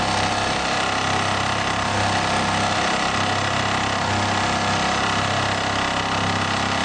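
Richpeace CNC pattern sewing machine stitching: a steady, unbroken mechanical running of needle strokes and motor.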